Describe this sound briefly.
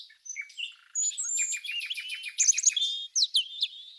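Small birds chirping and trilling in short phrases, with quiet gaps between them.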